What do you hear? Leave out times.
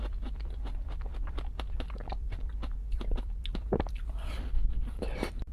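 Close-miked eating of red ice-cream treats: wet bites and chewing with many small sticky mouth clicks.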